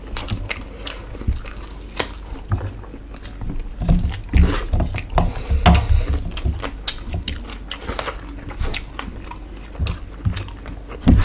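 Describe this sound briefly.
Close-up chewing and biting of chicken fried rice and noodles eaten by hand, with wet mouth clicks and smacks and fingers working food on the plates. Scattered low thumps run through it.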